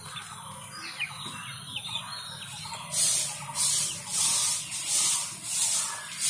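Water splashing and spraying at the surface of a fish tank, a soft hiss that from about halfway turns into a run of short hissing spurts, roughly one every half second to second. There are faint bird chirps early on.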